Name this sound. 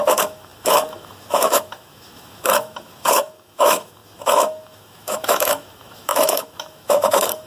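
transmission sprag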